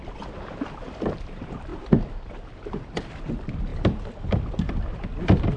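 Irregular slaps and splashes of water around a plastic fishing kayak while a hooked fish is worked up to the boat, about a dozen sharp strokes at uneven intervals.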